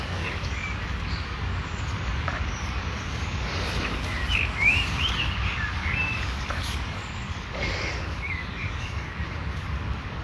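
Small birds chirping in short, quick calls, most of them in a cluster around the middle, over a steady low rumble.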